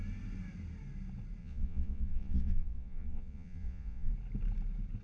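Jeep engine running at low speed on a muddy trail, heard as a muffled low rumble through the GoPro's housing, with a few knocks from the vehicle along the way.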